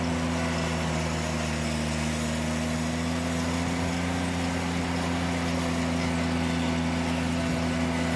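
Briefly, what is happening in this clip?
John Deere 322 lawn tractor's three-cylinder engine running steadily under way.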